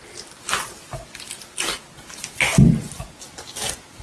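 Hands kneading stiff bread dough of flour and coarse semolina in a glazed earthenware kneading dish (gsaa): irregular squelches and slaps about once a second, the loudest a deeper thump about two and a half seconds in.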